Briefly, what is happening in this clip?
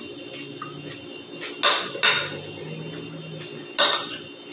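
Metal spoon clinking and scraping against a plate as food is scooped up: about nine sharp, unevenly spaced clinks.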